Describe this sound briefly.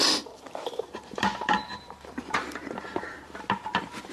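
Scattered metal knocks and clinks as a ZF manual transmission is wiggled by hand against the adapter plate on an LS V8 engine.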